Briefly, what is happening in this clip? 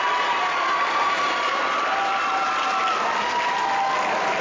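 Audience cheering and applauding, with many voices shouting over the clapping.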